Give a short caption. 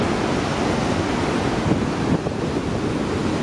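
Magog River white water rushing through the gorge rapids below a dam: a steady rush of churning water.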